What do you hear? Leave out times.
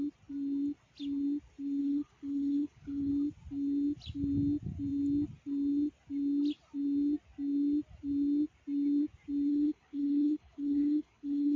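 Quail lure call.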